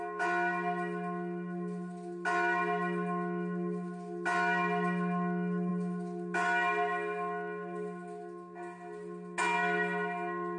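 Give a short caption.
Church bells ringing the Sunday noon peal: the large F bell swinging and clanging, with the smaller fixed bells struck by hammers.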